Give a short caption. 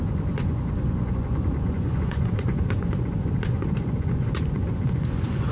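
Wood campfire crackling: scattered sharp pops and snaps over a low steady rumble.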